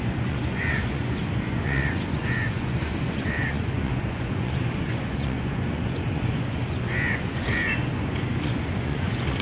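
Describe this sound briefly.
Low steady rumble of a long coal freight train running away into the distance, with crows cawing in short calls, often in pairs, over it.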